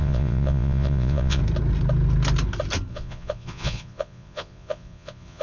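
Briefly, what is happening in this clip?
Inside a car.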